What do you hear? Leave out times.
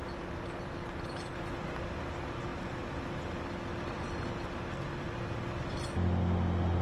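Road traffic and vehicle engines humming steadily.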